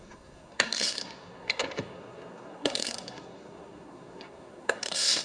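Half-inch drive hand ratchet clicking as it runs lug nuts down onto the wheel studs: three short runs of clicks about two seconds apart, with single metallic clicks between.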